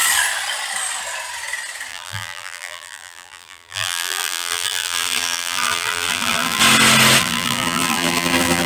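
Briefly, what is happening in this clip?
DeWalt jigsaw cutting through a wooden pallet board.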